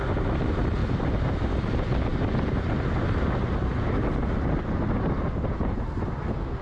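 Wind buffeting the microphone over the running two-stroke engine of a 2001 Yamaha Vino 50 scooter at cruising speed of around 30 mph. The level eases slightly near the end as the scooter slows.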